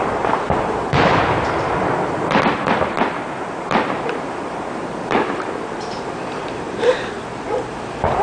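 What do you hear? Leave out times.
Fireworks going off.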